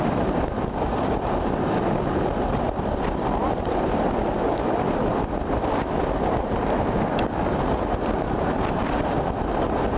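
A motorcycle ridden at highway speed: steady wind noise on the microphone over the bike's running and the tyres on the road.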